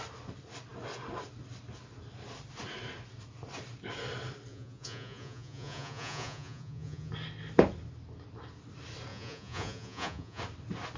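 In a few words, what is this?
water tap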